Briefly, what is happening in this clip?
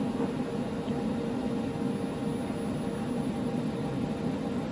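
Alternator test bench's electric drive motor turning a belt-driven Ford Denso hairpin alternator, spinning it up from rest for the regulator's turn-on speed check.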